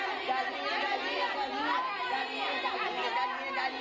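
A crowd of young children's voices talking and calling out over one another at once, a continuous, loud clamour.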